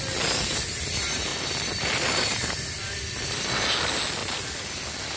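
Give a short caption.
Loaded coal hopper cars rolling past close by.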